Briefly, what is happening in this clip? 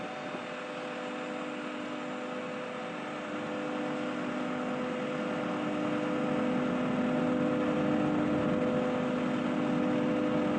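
Firewood processing machinery running with a steady motor and hydraulic hum.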